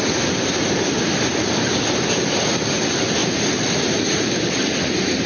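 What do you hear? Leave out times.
Freight train of tank wagons rolling past: a steady, loud rolling rumble and rattle of wagon wheels on the rails.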